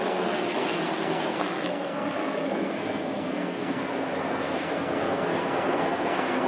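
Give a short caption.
A pack of dirt-track race trucks' engines running together around the oval, loud and steady, their pitch rising and falling slightly as the trucks pass.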